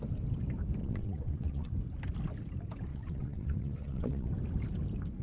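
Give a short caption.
An open canoe moving on a river: water washing along the hull with a steady low rumble, and scattered small splashes and knocks.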